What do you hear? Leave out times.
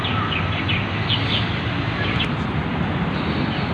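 Small birds chirping in short, repeated calls over a steady low background rumble of town traffic.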